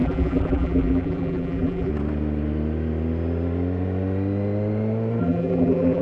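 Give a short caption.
600-class inline-four sport bike engine heard from the rider's seat.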